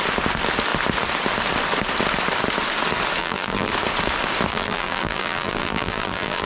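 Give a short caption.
Steady rain falling in the forest, a dense, even patter of drops on foliage.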